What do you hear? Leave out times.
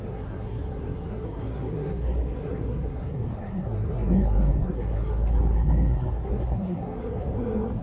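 Scania truck driving.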